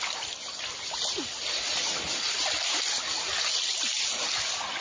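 Light, intermittent water splashing and trickling as a water buffalo is washed by hand in a shallow muddy stream.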